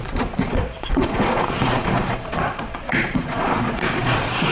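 Handling noises: a few light knocks and clicks, with faint rustling between them, as a cardboard box is moved about on a wooden tabletop next to a small RC helicopter.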